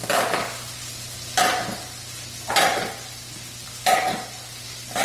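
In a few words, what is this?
frying food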